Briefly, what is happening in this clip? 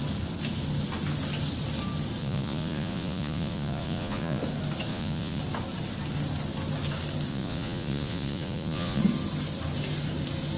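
Beef steak sizzling on a teppanyaki iron griddle: a steady frying crackle, with a steady low hum underneath.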